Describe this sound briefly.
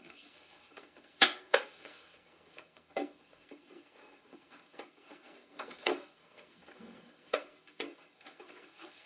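Hard plastic clicks and knocks as the back and battery compartment of a large boombox are handled: a scattering of sharp taps.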